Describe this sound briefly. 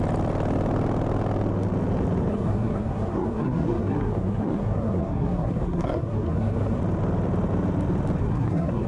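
Harley-Davidson V-twin motorcycle engine running under way in traffic, a steady low rumble with the note rising and falling a few times, along with road and wind noise.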